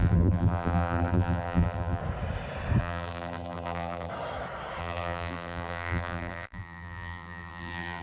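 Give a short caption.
Radio-controlled model HondaJet's jet engines whining in flight. The pitch swings up and down as the model flies past again and again, over a thin steady high whine.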